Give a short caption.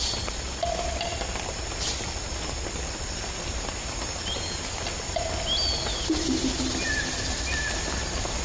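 Outdoor wildlife ambience.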